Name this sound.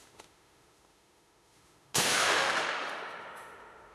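gunshot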